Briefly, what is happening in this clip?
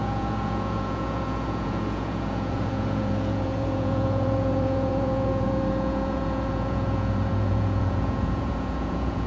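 Steady machine hum with several steady tones from an idling, powered-up CNC turning center.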